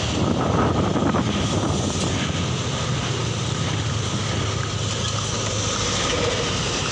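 Steady running noise of vehicles on the road: a low engine drone with tyre and road noise while driving close behind an intercity bus.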